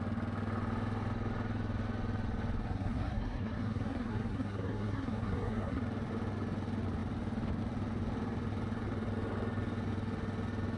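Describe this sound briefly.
ATV engine running at a steady speed while riding over sandy tracks, an even low drone with no change in pitch.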